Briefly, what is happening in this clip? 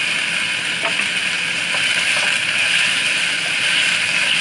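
Pork and kimchi sizzling steadily in a pot on a portable butane cassette stove, with the occasional click and scrape of chopsticks against the pot as the food is stirred.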